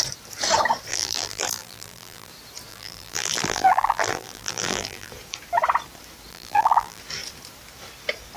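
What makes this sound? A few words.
turkey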